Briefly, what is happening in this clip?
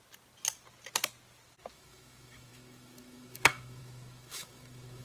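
Scattered light clicks and knocks from handling the metal hang-on tree stand and its strap hardware.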